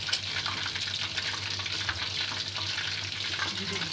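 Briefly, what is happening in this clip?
Chicken pieces deep-frying in hot oil in a pan: a steady sizzle full of fine crackles.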